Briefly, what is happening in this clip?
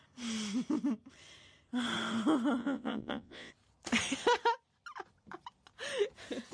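People laughing in a string of bursts, each a quick run of 'ha-ha' pulses, broken by short pauses.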